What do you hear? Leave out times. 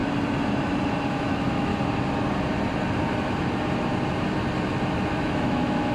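Forklift's engine and hydraulics running steadily as its tyre handler clamp rotates.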